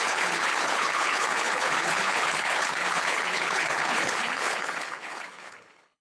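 Audience applauding, a dense steady clapping that fades away about five seconds in and ends in silence.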